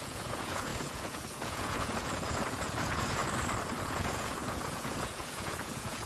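Strong wind buffeting the phone's microphone, a rough, fluttering rush with no pauses.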